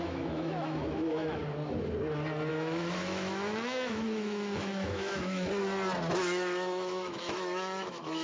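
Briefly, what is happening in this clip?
Racing sports prototype's engine passing through a hairpin under race power.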